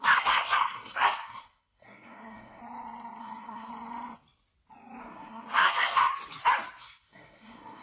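Small black-and-tan dog barking in two quick flurries, one at the start and one past the middle. Between and after the flurries it gives long, steady, quieter growls.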